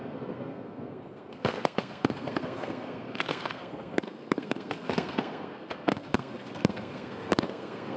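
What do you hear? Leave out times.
Aerial fireworks display: shells bursting with sharp bangs over a continuous din.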